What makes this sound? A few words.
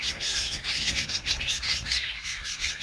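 bird flock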